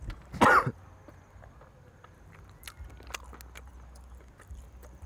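A single short, loud cough from a man eating, about half a second in, followed by faint clicks of chewing and smacking.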